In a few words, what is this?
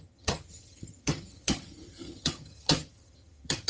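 taps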